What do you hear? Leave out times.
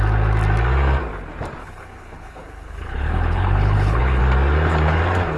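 Off-road 4x4's engine running.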